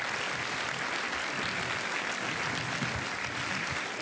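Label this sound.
audience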